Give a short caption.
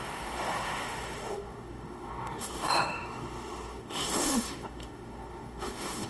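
A person slurping, sucking and chewing steaming-hot food, with breathy huffs through the mouth. A few sharp clinks of metal chopsticks against dishes are heard.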